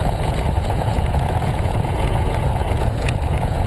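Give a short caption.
Steady wind buffeting on the microphone of a bicycle-mounted camera while riding at speed, mixed with the rumble of the tyres on the asphalt road.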